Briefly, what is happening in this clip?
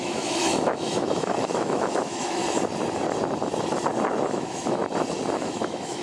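AgustaWestland Merlin (AW101) helicopter's three turboshaft engines and rotor running steadily.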